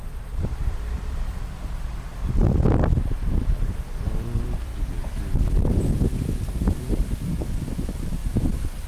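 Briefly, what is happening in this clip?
Wind buffeting the camcorder's microphone in irregular low rumbling gusts, over street traffic with a car driving past.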